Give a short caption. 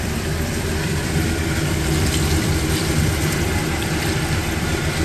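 Flat metal spatula stirring and scraping jackfruit curry in a metal kadhai, with sharp clinks and scrapes against the pan over a steady sizzling hum of cooking on the gas stove.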